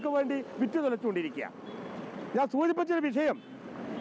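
A man speaking Malayalam, with road traffic noise filling a pause just before the middle.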